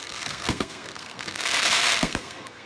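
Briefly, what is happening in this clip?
Aerial fireworks display: a rapid string of sharp bangs as shells burst overhead, with two stretches of hissing crackle between them.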